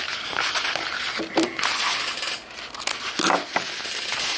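Leather and heavy webbing being handled and cut with scissors: rustling and scraping, with a few short sharp snips, the loudest about three and a half seconds in.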